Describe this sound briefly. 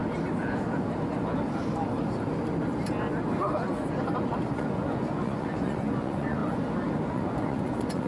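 Airliner cabin noise on descent: a steady rush of jet engines and airflow, heard from a window seat beside the wing.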